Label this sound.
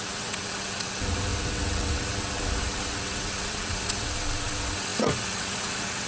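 frying food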